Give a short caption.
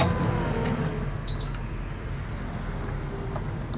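A badminton racket being strung by hand, the cross string woven through the mains.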